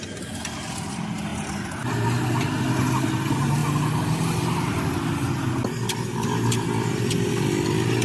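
A vehicle engine running steadily, coming in about two seconds in, its pitch rising a little near the end, with a few light clicks of hand tools on the engine's valve gear.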